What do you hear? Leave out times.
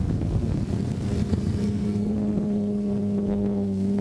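Electric motors and propellers of a radio-controlled aircraft in flight, heard from its onboard camera: a steady drone with wind rushing over the microphone.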